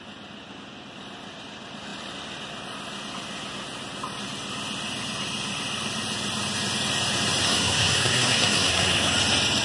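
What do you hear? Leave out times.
Amtrak Empire Builder passenger train's diesel locomotives approaching and rumbling past.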